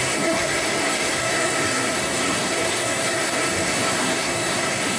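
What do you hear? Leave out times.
Analog 12 V-to-1200 V AC electric fishing machine running into electrodes in a bucket of water, sparking at an electrode tip: a loud, steady electrical buzz made of several fixed pitches.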